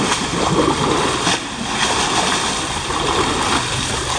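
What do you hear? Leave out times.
Water splashing and sloshing in a shallow river as people throw handfuls of water onto bathing Asian elephants, with a few sharper splashes over the steady wash of the water.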